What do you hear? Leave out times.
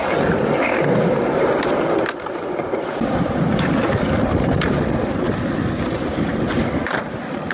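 Skateboard wheels rolling over smooth concrete, with several sharp wooden clacks of the board popping and landing during flatground tricks.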